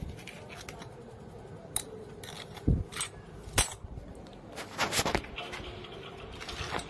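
Hand tools and metal pipe fittings being handled and dropped into a wooden box: separate clinks and knocks every second or so, with a quick cluster of clatters about four and a half seconds in.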